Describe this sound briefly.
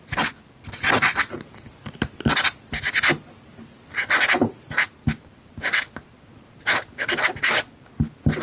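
Drawing on paper.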